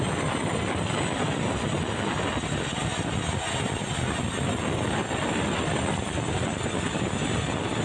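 Sawmill saw running steadily while a large squared red meranti log is fed past it on the carriage, a dense, constant machine noise.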